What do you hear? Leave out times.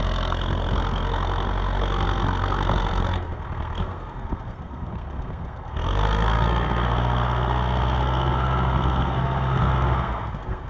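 Belarus 510 tractor's four-cylinder diesel engine working hard under load, hauling a fully loaded earth trolley.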